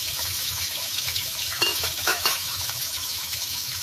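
Chopped onion, garlic and red chillies frying in hot oil in a metal pot, a steady sizzle. There are a few sharp knocks about two seconds in.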